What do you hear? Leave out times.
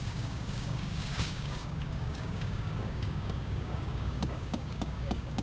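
Outdoor market background with a steady low rumble.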